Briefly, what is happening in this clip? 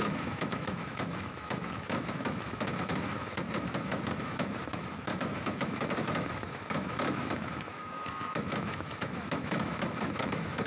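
Massed fireworks and firecrackers going off.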